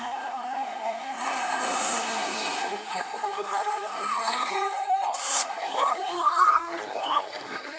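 Fire engine sirens sounding as a line of fire trucks passes: a long siren tone slowly falls in pitch throughout. About five seconds in comes a short horn blast, followed by several quick rising siren whoops.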